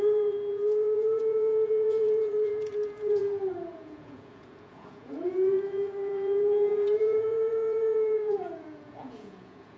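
A dog howling: two long howls of three to four seconds each, one at the start and one about four and a half seconds in, each holding one pitch and then sliding down at the end.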